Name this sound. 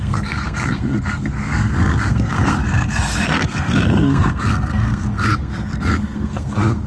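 dog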